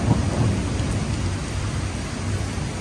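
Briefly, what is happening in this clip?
Thunderstorm.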